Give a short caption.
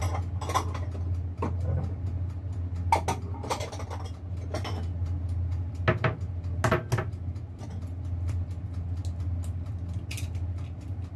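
Dishes and utensils clinking and clattering off and on in a kitchen, in several short clusters, over a steady low hum.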